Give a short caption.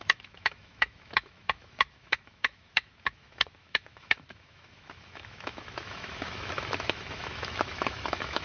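Wooden baton striking the spine of a fixed-blade knife to split a stake on a chopping stump.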